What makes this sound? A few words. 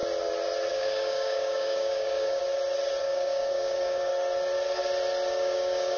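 steam whistle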